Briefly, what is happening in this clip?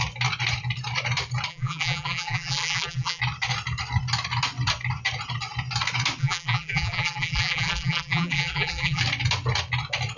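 Rapid, irregular light clicks, much like typing, over a steady low hum.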